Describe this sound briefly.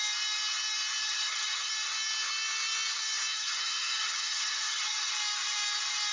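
Handheld corded electric grinder running steadily, its bit grinding into the wood of a ficus trunk chop to hollow it into a round, smooth cavity. A constant motor whine over the rasp of the bit on wood, the pitch dipping slightly now and then as the bit bears on the wood.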